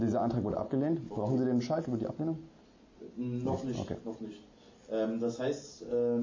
Ein Antrag auf Arbeitslosengeld II für EU-Bürger im Rahmen des Hauptmann-von-Köpenick-Dilemmas. Ein Gespräch über das gut behütete Erbe preussischer Bürokratie.